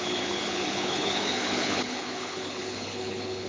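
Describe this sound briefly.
Vacuum cleaner running steadily on its lowest power setting, over a steady low hum. Its high whine rises slightly in pitch.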